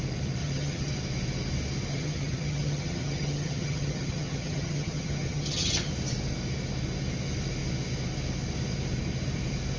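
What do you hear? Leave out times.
1996 bucket truck's engine running steadily.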